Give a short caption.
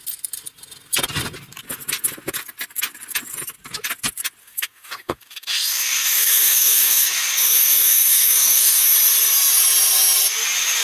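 Scattered clicks and knocks of nails and small metal parts being handled.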